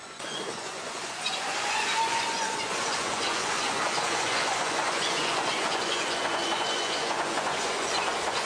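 Electric train passing close by, a loud steady rush of wheels running over rails and points with a clatter, and a couple of brief high wheel squeals. The sound cuts off suddenly near the end.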